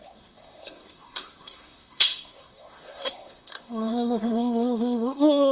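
Wet, sticky mouth clicks and smacks as ambuyat, a gluey sago-starch paste, is sucked off a wooden spoon. About three and a half seconds in comes a steady closed-mouth "mmm" hum that lasts about two seconds.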